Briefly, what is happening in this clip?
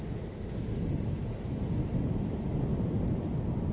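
Pacific Ocean surf breaking and washing up a flat sand beach, overlaid by wind buffeting the microphone in gusts as a low rumble.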